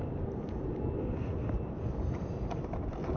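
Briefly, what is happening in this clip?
Hand tools clinking and knocking against the sheet-metal cabinet of an air-conditioning condenser, over a steady background noise.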